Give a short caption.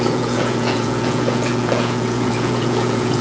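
Aquarium pump and filter running: a steady low hum with water trickling and splashing over it, and small drips and ticks now and then.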